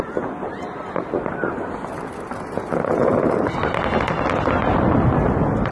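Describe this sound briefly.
Fireworks going off.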